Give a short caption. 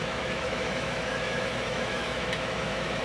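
Electric pepper mill's small motor running steadily as it grinds black pepper, with an even whirr and a faint constant hum.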